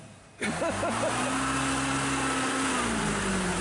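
UAZ off-road vehicle's engine running steadily while the vehicle sits bogged in a muddy rut; the sound cuts in suddenly about half a second in, and the engine note eases down about three seconds in.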